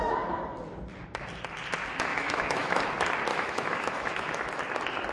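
Audience applauding at the end of an improv scene, the clapping from many hands coming in fully about a second in and holding steady.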